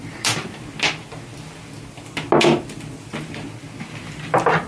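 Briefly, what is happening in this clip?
Metal clinks and knocks of an iron hook and pot, and a cloth-wrapped pudding set into a ceramic bowl.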